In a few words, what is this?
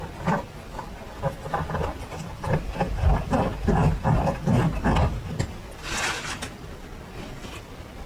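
screwdriver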